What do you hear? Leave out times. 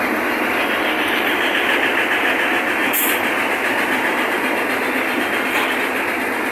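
Diesel freight locomotives (EMD MP15AC and GE C30-7) rolling slowly past at close range, engines running and wheels on the rails in one steady, loud rumble.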